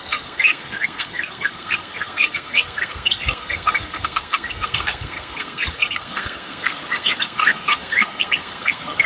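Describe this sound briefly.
Olive-winged bulbuls calling: a running series of short, quick chirps.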